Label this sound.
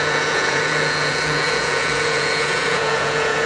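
CNC spindle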